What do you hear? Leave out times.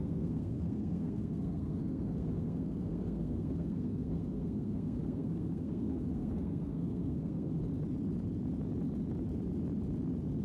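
Steady jet engine and airflow noise heard inside an airliner's cabin while it taxis, low and even with no change in pitch or loudness.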